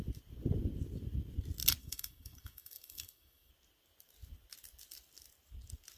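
Dry twigs crackling and snapping as they are handled at a clay hearth, in two short clusters of sharp crackles. A low rumbling noise comes before them and fades about one and a half seconds in.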